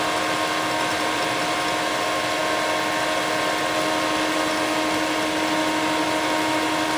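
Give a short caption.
Homemade induction heater running under load with a steel can of heating water on its coil: a steady hum with several fixed pitches over an even hiss.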